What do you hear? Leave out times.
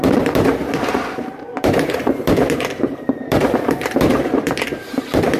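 Aerial fireworks going off in a rapid, near-continuous string of launches and crackling star bursts, with a few short lulls.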